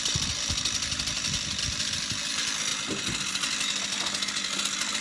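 Two-stroke chainsaw engine running with a steady buzzing note, with a few low knocks in the first three seconds or so.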